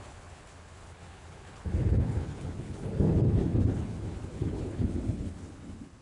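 Rain falling steadily, then thunder breaking suddenly about one and a half seconds in and rumbling in rolling waves for several seconds before fading away.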